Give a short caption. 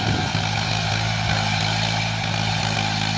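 Eicher 480 tractor's diesel engine running steadily under load, its pitch shifting slightly now and then, as it pulls a rotavator through wet, muddy ground, with the tiller's churning mixed in.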